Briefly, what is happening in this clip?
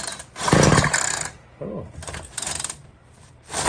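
Small two-stroke engine of a Bolens string trimmer being pull-started and coughing without catching.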